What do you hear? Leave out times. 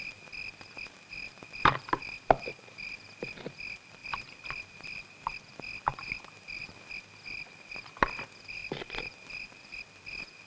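Crickets chirping in a steady, even pulse, with a few soft knocks scattered through.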